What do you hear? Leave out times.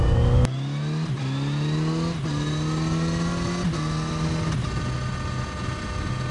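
Kawasaki Z900RS Cafe's inline-four engine accelerating away from a stop through the gears. Its pitch climbs in each gear and drops back at each of several upshifts.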